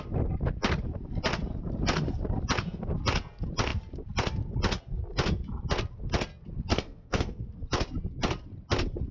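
Shots from a 9mm MAC-style gun on a DIY carbon-alloy upper, fired one at a time at a steady pace of about two a second. A steady low rumble runs underneath.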